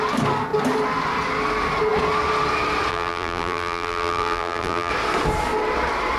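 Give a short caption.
HomeHero robot vacuum running on a tiled floor: a steady motor hum with a faintly wavering whine, broken by a few sharp knocks as its bumper strikes the wall. It is low on charge and hunting for its charging base.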